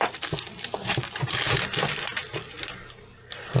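Cardboard sports cards being flipped through by hand in a long cardboard storage box: a quick run of soft clicks and rustling that dies down shortly before a man's voice comes in at the end.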